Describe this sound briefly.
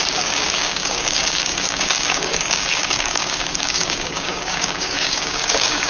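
Battered banana fritters frying in hot oil in a frying pan: a steady sizzle and crackle of bubbling oil.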